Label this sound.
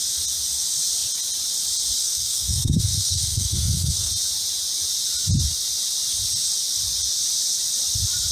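insects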